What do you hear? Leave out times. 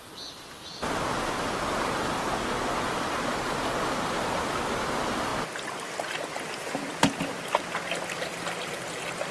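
Rocky mountain stream rushing.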